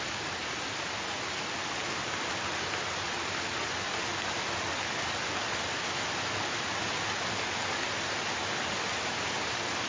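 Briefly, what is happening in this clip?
Steady rain, a dense even hiss of drops falling on a surface.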